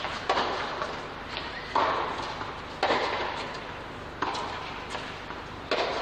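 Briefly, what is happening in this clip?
Tennis rally.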